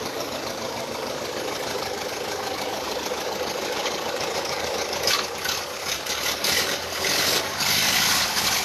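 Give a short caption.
Old farm tractor's engine idling steadily, just after being started.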